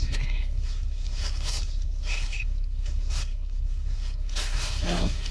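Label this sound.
pinpointer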